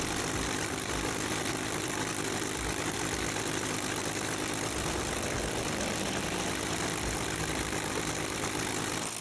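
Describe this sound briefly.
Spitfire's Rolls-Royce Griffon V12 engine running steadily at idle just after start-up, the propeller turning.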